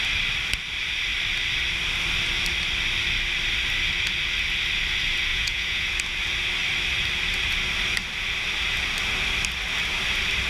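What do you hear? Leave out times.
Sport motorcycle cruising at speed on a wet road: steady wind rush over the camera mount and tyre hiss, with the engine running evenly underneath.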